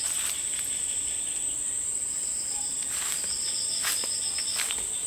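Night insects calling: a steady, high-pitched insect drone, with a second insect trilling in two spells, once at the start and again from about three seconds in. A few footsteps land on the forest path.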